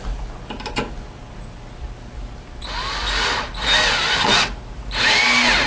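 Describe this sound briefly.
Harbor Freight half-inch hammer drill driving long wood screws into 2x4 lumber. It gives a few short trigger taps.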